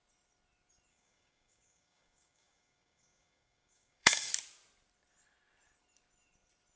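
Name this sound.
air rifle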